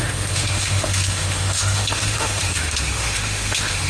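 People eating with chopsticks: scattered light clicks of chopsticks against plates and chewing, over a steady low hum.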